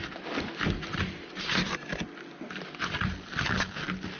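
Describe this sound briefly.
Harris's hawk working a wooden food puzzle with its beak and talons: irregular wooden and plastic knocks, clicks and scrapes as the pieces are pecked and shifted.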